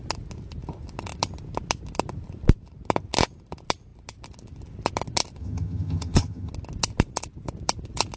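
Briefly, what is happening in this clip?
Small wood fire crackling inside a metal hobo stove.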